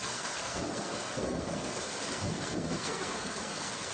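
Heavy monsoon rain pouring down in a steady hiss, with low rumbles of thunder about a second in and again near three seconds.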